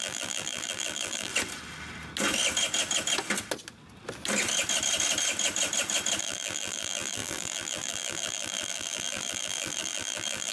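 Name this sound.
scooter engine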